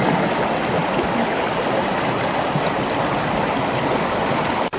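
Steady rushing of a rocky mountain stream flowing over boulders.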